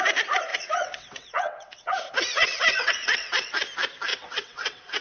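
A dog barking in a rapid run of high, yelping yips, about four a second, that stops near the end.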